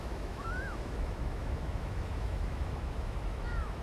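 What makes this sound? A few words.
ocean surf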